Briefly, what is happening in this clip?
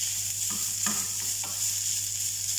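Shredded chicken breast sautéing in a frying pan: a steady sizzle, with a wooden spatula scraping and tapping the pan as the chicken is stirred.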